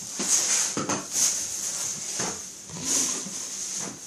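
Grocery packaging being handled and set down: crinkling plastic and cardboard boxes knocking, in several short bursts.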